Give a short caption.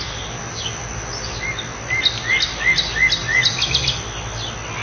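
Evening garden ambience: crickets trilling steadily and faintly throughout, and a bird calling in three bouts of quick repeated chirps that run into a rapid trill.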